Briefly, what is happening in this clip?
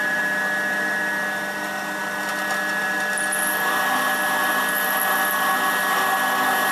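Home-built Gingery milling machine running.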